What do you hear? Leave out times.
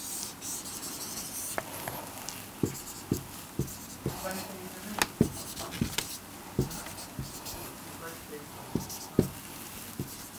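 Marker pen drawing on a whiteboard.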